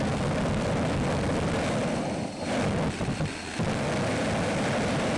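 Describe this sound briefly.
Vacuum-cleaner blower running with a steady hum, feeding air into a homemade kerosene-burning air-breathing jet engine.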